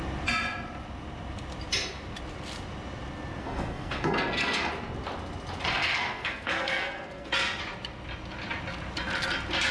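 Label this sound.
backup alarm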